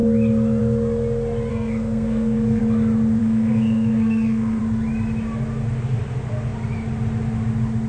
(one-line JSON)
{"title": "Rue du Maréchal Foch, Brillon, France - Brillon (Nord) - église St-Armand", "date": "2021-03-15 14:00:00", "description": "Brillon (Nord)\néglise St-Armand\nTintement cloche grave", "latitude": "50.44", "longitude": "3.33", "altitude": "20", "timezone": "Europe/Paris"}